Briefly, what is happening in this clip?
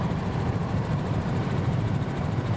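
Helicopter in flight, heard from on board: a loud, steady drone of the rotor and engine.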